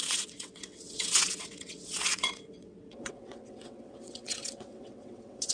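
Crisp, flaky fried farsi puri being crushed in the hand, crunching and crackling as it breaks into layered crumbs: three crunches in the first half and one more near the end. The brittle crackle shows the puri is fried fully crisp and flaky.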